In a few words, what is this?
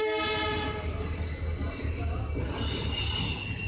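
train horn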